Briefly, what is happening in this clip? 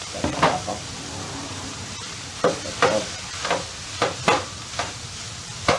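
Pre-cooked rice sizzling on a hot flat-top griddle.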